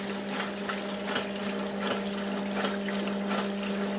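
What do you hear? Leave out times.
Europace EDW 3050U portable dishwasher's wash pump running, its water jets spraying and splashing inside the tub over a steady motor hum.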